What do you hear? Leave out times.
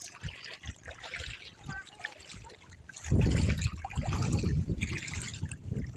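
Shallow seawater trickling and splashing, with small clicks.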